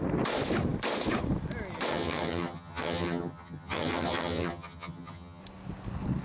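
A rifle fired about nine times in steady succession, a shot roughly every two-thirds of a second, the shots stopping about four and a half seconds in.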